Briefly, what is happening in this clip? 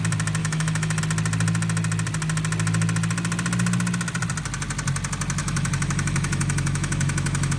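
Mitsubishi Lancer Evolution IX's turbocharged MIVEC four-cylinder engine idling with a loud noise from the cylinder head on the driver-side intake side. The noise used to come in around 4000 rpm and is now present at idle, and the owner suspects a lifter.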